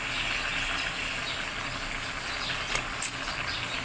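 Steady hiss of calabash and shrimp simmering in a wok on a gas burner, with birds chirping faintly. Two sharp clicks, about three seconds in and just before the end.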